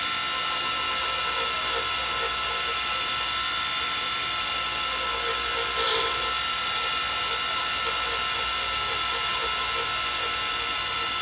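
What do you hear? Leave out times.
Wood lathe running steadily with a high whine while a hand-held turning tool cuts the spinning wood-and-resin blank.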